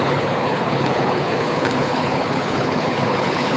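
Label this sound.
metro train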